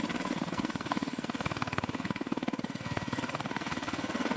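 CH-53K King Stallion heavy-lift helicopter running on the ground with its three turboshaft engines: a rapid, even chop of the main rotor blades over a steady high turbine whine.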